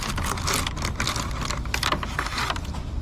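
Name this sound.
plastic container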